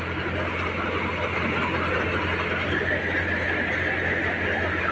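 NVT thresher driven by a John Deere 5050D tractor, running steadily while threshing sorghum (jowar): a loud, unbroken machine noise with the tractor engine's low hum underneath.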